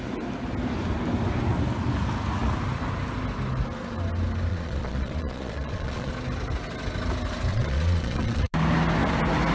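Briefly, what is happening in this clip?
Street traffic noise from cars and vans passing on town roads, in several short clips joined by abrupt cuts and louder after the first cut.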